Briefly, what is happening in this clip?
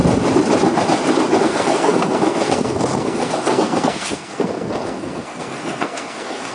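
A diesel passenger train approaches and passes close by, its rumble and the clatter of wheels over rail joints building to a loud run.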